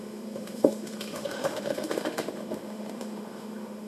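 Coors Light beer poured from an aluminium can straight down the middle into a glass: a sharp click about a second in, then glugging and splashing as the glass fills and foams, quieter near the end.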